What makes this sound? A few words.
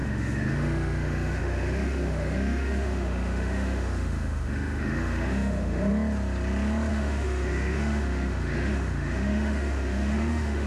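engine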